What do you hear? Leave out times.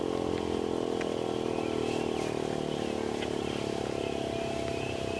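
Federal Signal Model 7B outdoor warning siren winding down after its test. It is a steady howl that slowly falls in pitch and fades.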